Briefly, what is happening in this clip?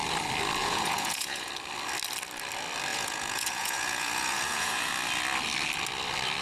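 Motocross bike engines at full race revs, heard from a camera riding on the bike, the pitch climbing and falling as the rider works the throttle and gears.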